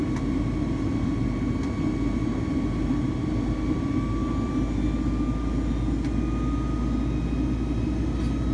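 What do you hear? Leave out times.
Boeing 757-200's jet engines heard from inside the passenger cabin over the wing during the climb after takeoff: a steady low rumble with a high fan whine.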